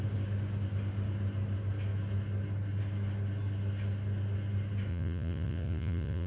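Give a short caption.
A steady low machine hum that holds one pitch, with a faint hiss above it.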